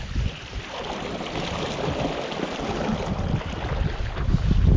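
Wind buffeting the microphone over water lapping against shore rocks, the low wind rumble growing stronger near the end.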